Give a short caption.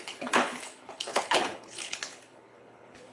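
Clinks, knocks and rattles of items being handled at an open refrigerator.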